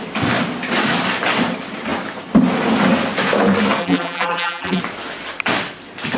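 Shredded scrap-tire rubber rustling and scraping as a large bag of it is carried in and tipped out onto a tarp, with a sharp knock about two and a half seconds in.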